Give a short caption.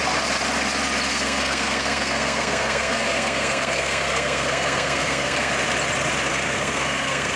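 Compact tractor engine running steadily as its front-mounted mini reaper cuts through standing maize.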